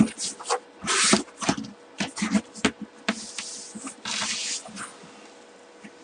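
Cardboard shipping box being opened by hand: flaps folded back and a white inner box pushed and slid against the cardboard, giving a run of irregular scrapes and rubs that die down near the end.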